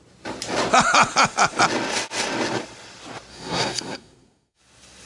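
Large colour smoke bomb igniting from a lighter: a loud spitting, crackling hiss of sparks that lasts about three and a half seconds, swells once more and then cuts off, followed by a faint steady hiss.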